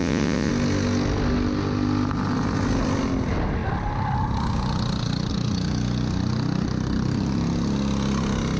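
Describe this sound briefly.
Single-cylinder Briggs & Stratton LO206 four-stroke kart engine running hard at racing speed, its pitch dropping and climbing again several times as the kart slows for corners and accelerates out.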